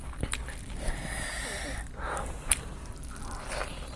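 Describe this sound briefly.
Close-miked eating sounds of a person biting and chewing sauce-covered fried chicken and rice eaten by hand, a steady stream of small wet clicks, smacks and crunches.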